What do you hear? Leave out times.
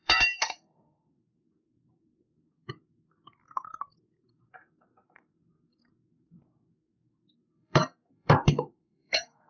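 Spoon clinking against white ceramic bowls while soup is served from a large bowl into a small one.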